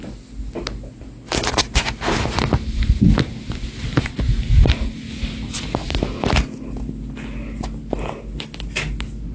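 Knocks, rustling and clicks close to the microphone from about one and a half to six and a half seconds in, the sound of the phone being handled and moved, over a faint steady hum from the ceiling fan running.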